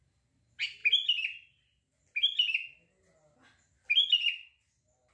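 Sooty-headed bulbul (kutilang) calling: three short bursts of quick, clipped notes, each burst a little cluster of falling notes, about a second and a half apart.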